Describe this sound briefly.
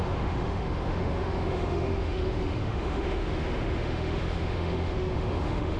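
Motorbike engine running steadily as it rides along a road, with wind rushing over the microphone.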